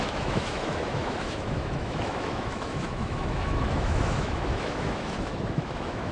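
River water rushing and splashing around a whitewater raft, with wind buffeting the microphone.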